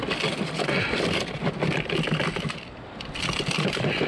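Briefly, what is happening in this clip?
Two bursts of crackling, rustling noise from handling the freshly caught red snapper while unhooking it with pliers.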